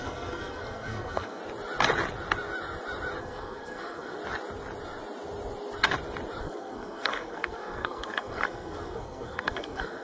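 Two addax sparring, their long spiral horns knocking together in several sharp, irregular clacks, the loudest about one and a half seconds in and again about five and a half seconds in.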